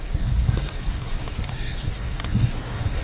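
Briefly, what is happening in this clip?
Burning plastic Stretch Armstrong toy head crackling and popping.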